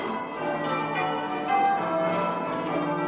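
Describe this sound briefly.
Church tower bells being change-rung, struck one after another in an even, unbroken stream of overlapping tones.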